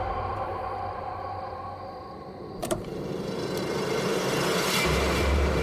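SUV engine running as the vehicle pulls up, with a sudden louder surge about three seconds in and a deep rumble swelling near the end.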